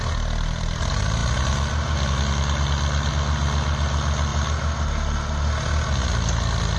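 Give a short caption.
Diesel engines of two farm tractors running together in the mud, steady, with the engine pitch swelling and dipping several times as they are revved.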